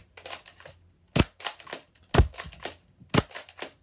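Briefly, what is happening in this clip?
Nerf Elite Flipfury blaster being primed and fired over and over.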